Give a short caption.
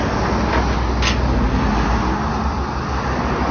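Tow rig's engine running steadily while its winch draws the box truck up the tilted bed.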